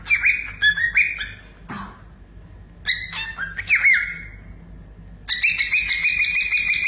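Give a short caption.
Birds chirping and squawking.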